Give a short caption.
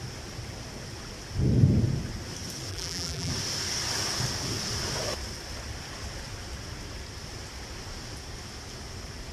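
Thunder over a steady rain hiss.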